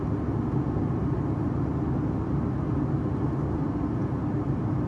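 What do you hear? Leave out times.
Steady cabin noise of a Boeing 757-300 in flight: jet engine drone and rushing airflow with a low, even hum, heard from a window seat near the wing.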